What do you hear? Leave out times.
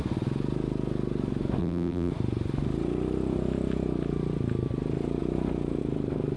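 A vehicle engine running under load, its pitch wavering up and down as the throttle changes.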